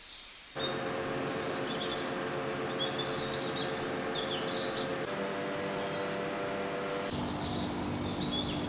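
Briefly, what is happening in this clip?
Birds chirping throughout.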